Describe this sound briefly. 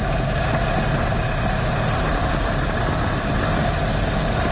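Harley-Davidson Dyna Low Rider's air-cooled V-twin engine running steadily while riding at moderate track speed, heard close up from the handlebars. Its note shifts slightly in pitch with the throttle.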